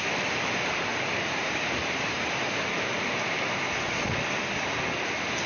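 Steady rushing background noise with no voices, and a single faint low knock about four seconds in.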